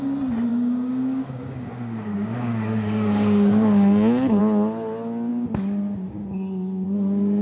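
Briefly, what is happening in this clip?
Rally car engines revving hard and changing gear as the cars pass one after another at full speed, about three passes in all, each rising and falling. A few sharp pops are heard between gear changes.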